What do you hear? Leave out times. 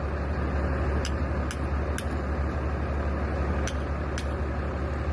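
Wheeled excavator's engine idling steadily with a strong low hum.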